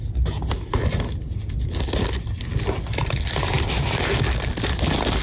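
Clear plastic seal tabs being peeled and torn off an Apple Pencil box, with crinkling of the thin film and a run of irregular small crackles. The loudest crackle comes about four seconds in.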